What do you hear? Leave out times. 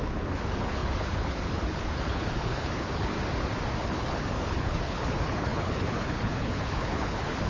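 Steady rushing of white-water river rapids.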